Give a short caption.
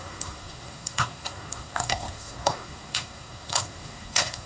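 Irregular sharp clicks and short scrapes of a plastic pry tool levering around the rim of a JBL 035TiA tweeter, working its faceplate loose from the magnet assembly.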